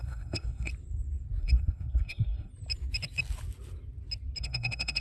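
Metal-detecting pinpointer probing a freshly dug hole: scattered short high beeps over rustling and clicks from the soil, then near the end the beeps speed up into a steady tone as the probe closes in on the target.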